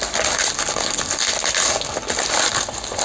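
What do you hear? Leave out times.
Plastic toy packaging being handled, crinkling with many small, irregular crackles and clicks.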